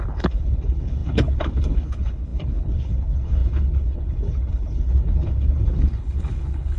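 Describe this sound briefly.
Low, steady rumble inside the cabin of a Mahindra Thar driving along a rough jungle road.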